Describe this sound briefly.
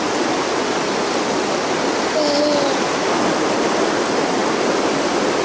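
River water rushing steadily over rocks.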